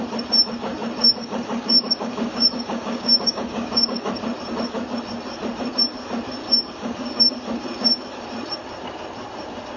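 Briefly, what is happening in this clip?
Metal lathe running, turning a thread tap that hobs teeth into a worm gear wheel, with a steady machine hum.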